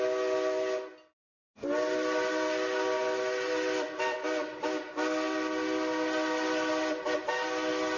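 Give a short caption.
Steam locomotive whistle sounding a chord of several steady tones.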